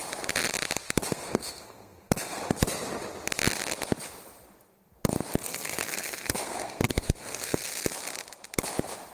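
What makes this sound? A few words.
fireworks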